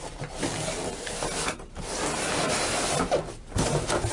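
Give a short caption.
Long cardboard inner boxes sliding and scraping out of a cardboard packaging box, a rustling scrape.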